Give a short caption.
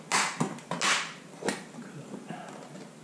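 Box cutter piercing and cutting holes in a plastic bottle: a string of irregular sharp snaps and crackles.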